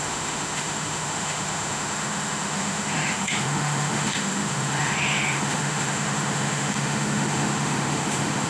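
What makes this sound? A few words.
hoof trimming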